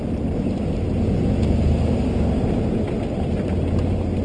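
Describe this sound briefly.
Wind buffeting and road rumble on a camera mounted outside a moving car.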